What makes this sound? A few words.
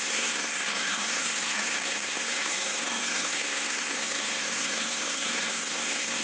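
minibike engine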